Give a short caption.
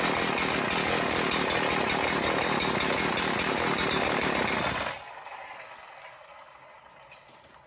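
Husqvarna 372 XP two-stroke chainsaw, freshly rebuilt with a new piston and cylinder, pull-started.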